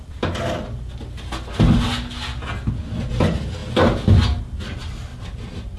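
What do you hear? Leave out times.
Sheet-metal blower housing being pushed and slid into an air handler cabinet: a series of scrapes and metal clunks as it is worked along its rails.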